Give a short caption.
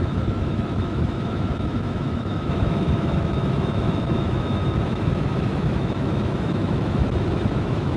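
Helicopter turbine engines and rotor running in flight: a continuous rotor noise with a steady high turbine whine.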